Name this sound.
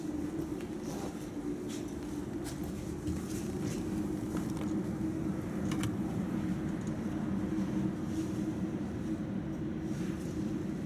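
tram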